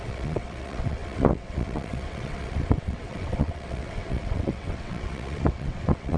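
EMD GP38 and GP9 diesel switching locomotives running at low speed as they move past, with wind buffeting the microphone in irregular low thumps over the engine sound.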